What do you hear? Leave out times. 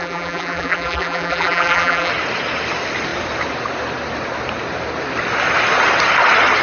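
Steady hiss of blue noise under soft ocean waves.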